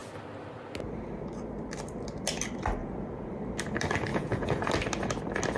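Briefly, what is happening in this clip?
Silicone spatula stirring a ground pork and green onion mixture in a glass bowl, with sharp clicks and scrapes of the spatula against the glass.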